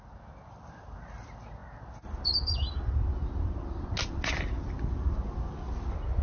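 A dart shot from a slingshot: two sharp cracks about a fifth of a second apart, midway through, with two more sharp cracks near the end, over low wind rumble on the microphone. A bird chirps briefly before the first shot.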